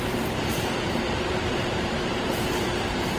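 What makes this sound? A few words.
water trickling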